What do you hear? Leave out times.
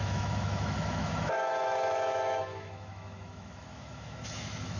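Two EMD SD70M diesel-electric locomotives, with turbocharged two-stroke prime movers, working hard under load to pull a freight train as it rolls past.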